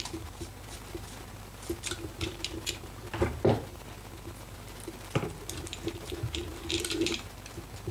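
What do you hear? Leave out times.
Small scattered clicks and rustles of hands handling electrical wires and push-button switches.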